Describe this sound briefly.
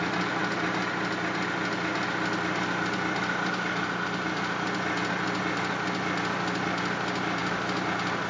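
Milling machine cutting the welded aluminum combustion chamber of a Harley-Davidson panhead cylinder head: the spindle runs steadily with a hum and the cutter grinding through the metal.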